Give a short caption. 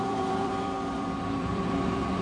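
Steady machine noise of a CNC cutting machine running.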